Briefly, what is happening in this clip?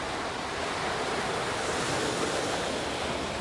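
Sea waves washing in, swelling and easing, with wind buffeting the microphone.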